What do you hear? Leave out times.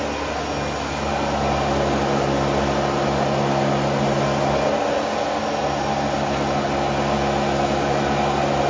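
Dyson vacuum cleaner running with a steady motor hum as its cleaner head moves over carpet.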